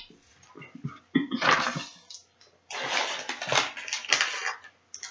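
Plastic candy wrapper crinkling and rustling in the hands, in irregular bursts: one about a second in and a longer one from about two and a half seconds in.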